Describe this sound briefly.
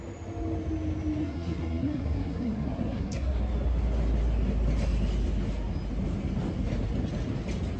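A Euro Cargo Rail locomotive and its freight train pass close below.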